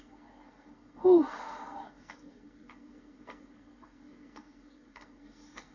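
A short vocal sound from the woman, falling in pitch with a breathy tail, about a second in. Soft steady ticking at about two ticks a second runs under a low hum.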